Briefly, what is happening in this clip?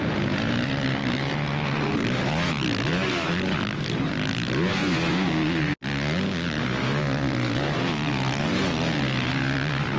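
Several motocross bikes racing, their engines overlapping and revving up and down as riders accelerate through the turns.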